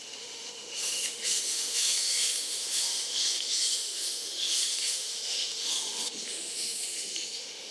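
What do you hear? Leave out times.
Raw pork frying in a hot, oiled carbon steel pan.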